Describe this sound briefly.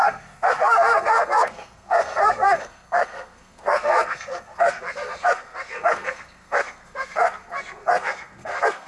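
German shepherd dog barking nonstop at a helper hidden behind a blind, in a bark-and-hold protection exercise.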